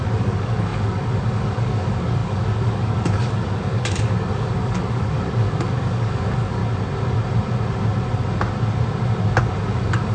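Steady low hum of a kitchen fan, with a few light clicks of a metal spoon against a nonstick frying pan as a tomato-and-pepper sauce is stirred.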